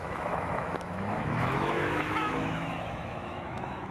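Car driving fast on a gravel road: loud tyre and road noise, with the engine note rising as it accelerates about halfway through.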